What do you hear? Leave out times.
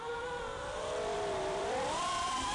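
Brushless motors of an FPV racing quadcopter (RotorGeeks 2205 2700KV) whining as the throttle changes.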